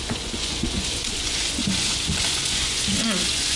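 Bay scallops, bacon and onions sizzling in bacon grease in a frying pan, with scattered clicks of a utensil stirring them against the pan.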